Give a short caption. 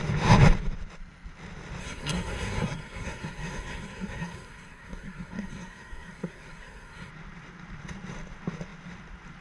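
Low wind rumble on the microphone.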